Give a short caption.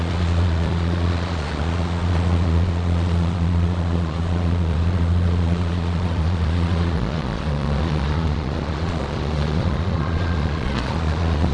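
Motor yacht engines droning at speed, with the rush and splash of the hull's wake and spray, and wind buffeting the microphone.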